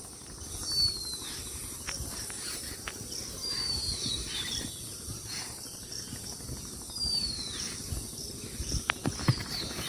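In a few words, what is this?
bird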